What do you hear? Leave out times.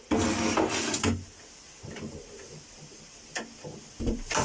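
Handling noises: knocks, clicks and scraping of equipment being moved by hand, in clusters.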